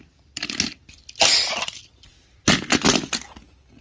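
A short breathy burst of noise, then a quick run of sharp clicks and knocks as small die-cast toy cars are handled and tipped over on a book.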